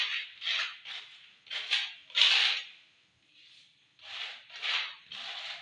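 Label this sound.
scraping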